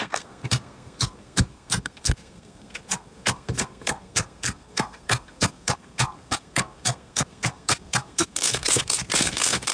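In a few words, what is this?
slime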